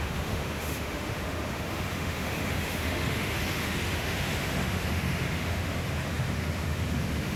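Honda Vario 150 scooter's single-cylinder engine, bored up with a 59 mm piston, running steadily through a CLD Racing C3 round aftermarket exhaust, a low, even exhaust note.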